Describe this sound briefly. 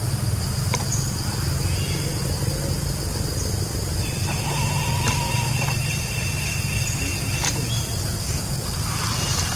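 Steady high-pitched insect chorus in undergrowth, a continuous buzz of crickets or cicadas, over a constant low rumble.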